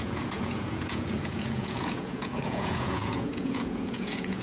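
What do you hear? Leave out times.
Clicks, knocks and short rattles from a plastic pull-string toy helicopter being handled and its string worked, over a steady low hum.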